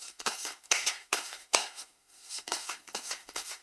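A deck of tarot cards being shuffled by hand: a run of crisp, irregular papery snaps, several a second, with a short lull about one and a half seconds in.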